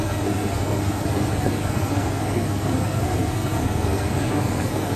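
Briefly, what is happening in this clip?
Kikiam deep-frying in a pan of hot oil: a steady sizzle over a low hum.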